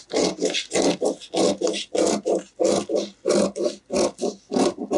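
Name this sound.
scissors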